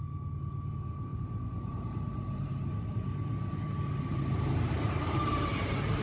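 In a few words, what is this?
freight train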